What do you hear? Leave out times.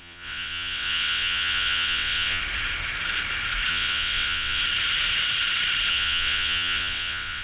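Snowboard riding down a groomed run.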